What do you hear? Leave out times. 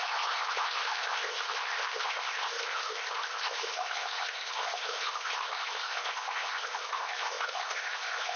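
A small creek waterfall trickling and splashing down over tree roots: a steady rush of water dotted with many small splashes and drips, light and hissy with no deep rumble. Rain is falling on leaves as well.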